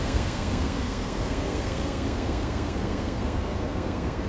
三間村, Changbin Township - sound of the waves
sound of the waves, Great wind and waves
Zoom H2n MS+XY